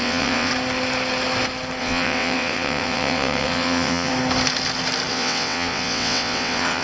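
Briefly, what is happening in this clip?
CAPBORA vacuum truck running its suction blower while its long hose sucks gravel off a flat roof. The sound is a steady hum and whine over a rushing hiss.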